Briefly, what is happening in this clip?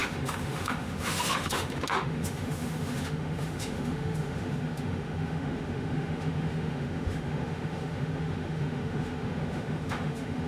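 Kitchen clatter: scattered knocks and clinks of dishes and cupboard doors over a steady hum.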